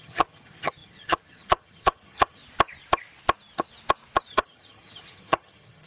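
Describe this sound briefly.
A julienne peeler scraping down a carrot in about seven even strokes.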